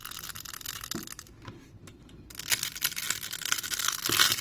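Orange adhesive fixing tape under a Xiaomi phone's battery being peeled and pulled out, a crackling, tearing sound as the glue lets go and releases the battery. It pauses briefly a little before two seconds in, then comes back louder.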